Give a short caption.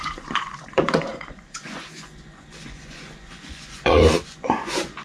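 Close-up eating sounds: chewing air-fried duck, with scattered mouth clicks and small noisy bursts.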